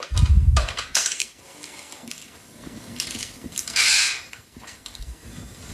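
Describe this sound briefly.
Tennis string being pulled through the main strings by hand while weaving a cross string, making swishing rasps.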